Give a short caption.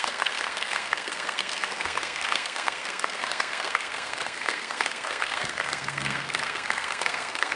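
Audience applauding: the clapping breaks out suddenly and keeps up at an even level.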